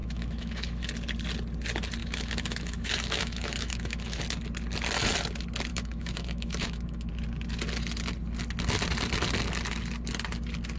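Clear plastic packaging bag crinkling and rustling as it is handled and opened by hand, in irregular bursts, with a steady low hum underneath.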